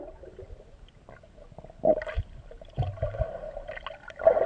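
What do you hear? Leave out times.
Muffled gurgling and bubbling of lake water heard underwater through a GoPro's waterproof housing, with a few knocks.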